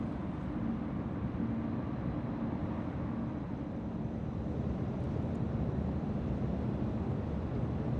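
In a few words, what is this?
diesel locomotive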